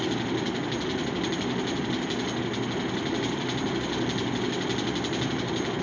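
Steady mechanical hum, like a small motor running, even throughout with no breaks.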